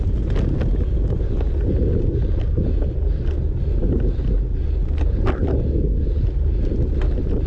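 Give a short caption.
Wind buffeting the microphone of a camera on a cyclocross bike ridden at race speed, a loud steady low rumble, with a few sharp clicks and knocks from the bike over rough ground.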